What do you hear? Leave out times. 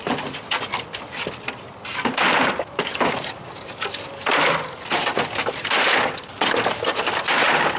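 Wooden pallets being set down one by one onto a stack.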